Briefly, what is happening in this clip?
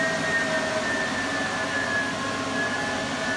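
A London Underground Northern line 1995 Stock train standing in the platform with its doors open, its onboard machinery giving a steady whine that slowly falls in pitch over a low hum.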